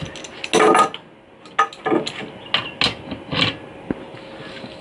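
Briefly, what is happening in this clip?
Steel band saw mill blade-tensioner parts (welded square-tube housing, threaded rod and nut) clanking and clicking as they are handled.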